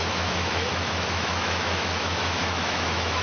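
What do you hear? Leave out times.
A tour boat's engine running with a steady low drone under the loud rush of water churned up in its wake.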